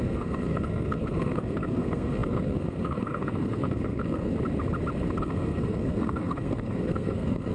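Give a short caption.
Motorcycle riding along: loud, steady wind rush and engine noise.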